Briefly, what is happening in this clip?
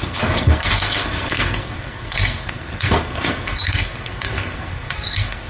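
A macaque monkey rummaging in a cardboard box of vegetables: irregular rustles, crackles and small clicks of cardboard, paper packing and cauliflower being handled.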